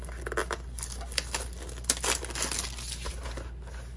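Crinkling and tearing of trading-card packaging as packs are ripped open and handled, many short crackly rustles in quick succession.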